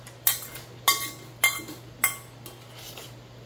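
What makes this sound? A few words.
spoon and bowl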